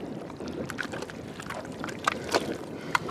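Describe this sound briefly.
Thick wet mud squelching and sucking as a person crawls and pushes through it on hands and knees, with irregular wet slaps and splashes.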